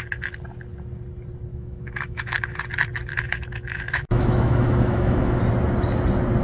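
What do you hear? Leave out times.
A cat crunching dry kibble from a plastic tray.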